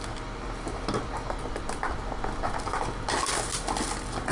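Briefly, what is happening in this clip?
A trading-card box and its packs being handled.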